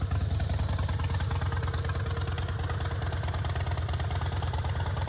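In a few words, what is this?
motorcycle engine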